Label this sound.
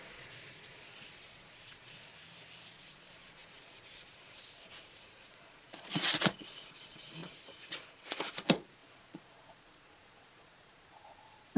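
cloth rubbing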